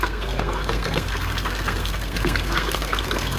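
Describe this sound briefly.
A whole Japanese char (iwana) deep-frying in hot oil.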